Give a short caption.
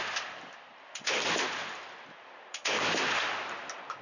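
12-gauge Browning Auto 5 long-recoil semi-automatic shotgun firing slugs.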